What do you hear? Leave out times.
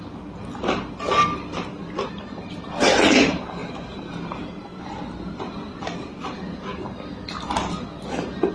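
A spoon scraping and knocking against the inside of a metal rice-cooker inner pot as porridge is scooped out, at irregular intervals with a handful of sharper knocks, some with a short ring.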